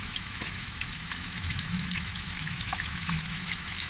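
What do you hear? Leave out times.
Flour-dusted sardines frying in shallow oil in a pan: a steady sizzle full of fine crackles, with a few louder clicks.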